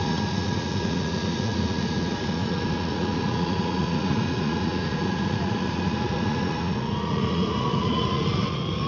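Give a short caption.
Tu-154 airliner's rear-mounted jet engines heard from inside the cabin: a loud steady rumble with a whine that holds level.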